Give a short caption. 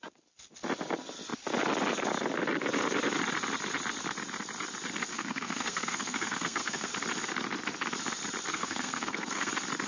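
Bandsaw cutting a curved line through a thick hardwood block: a steady hissing cut.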